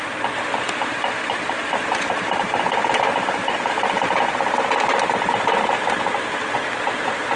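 Rapid light clicking from a small plastic-and-wire hamster cage, starting about half a second in, growing thicker and louder through the middle, then thinning near the end.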